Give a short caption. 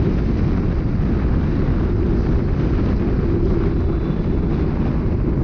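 Steady wind rush on the microphone mixed with engine and road noise from a motor vehicle riding through city traffic.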